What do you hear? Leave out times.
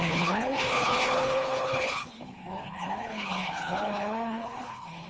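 A drift car sliding sideways under power, its engine revving up and down.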